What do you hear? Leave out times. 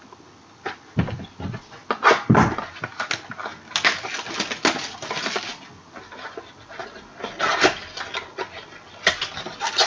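Football trading cards being handled by hand: irregular bursts of rustling and sliding with sharp clicks.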